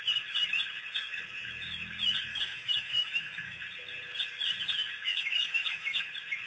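A pack of African wild dogs making their high-pitched twittering calls, many short irregular chirps and squeaks overlapping, as the excited pack mills together.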